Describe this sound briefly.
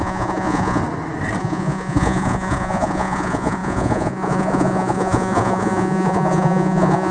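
Turbocharged four-cylinder Mitsubishi Lancer Evolution Group N rally car driven hard on gravel: the engine note climbs and drops sharply again and again through the gear changes, over the rough hiss and crunch of gravel under the tyres.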